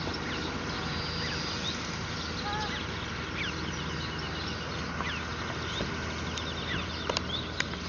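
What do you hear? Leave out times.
Birds calling in open-air ambience: scattered high chirps throughout.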